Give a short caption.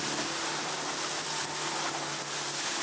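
Speedboat's outboard motor running at speed with a steady drone, over the loud rush of water spray and wind.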